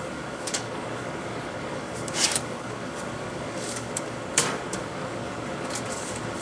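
Metal smoker lid opened and a slab of pork ribs pulled off the grate onto a tray: a few sharp clanks and one longer scrape, over a steady background hum and hiss.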